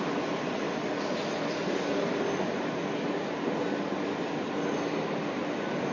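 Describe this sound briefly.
Madrid Metro train running alongside an underground platform: a steady rumble of wheels and motors with a few steady tones and a light wheel squeal.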